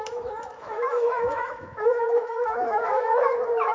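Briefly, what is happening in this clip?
A pack of hounds baying at a mountain lion in a tree, many long howling bays overlapping.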